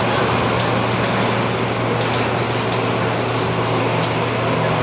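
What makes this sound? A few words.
subway train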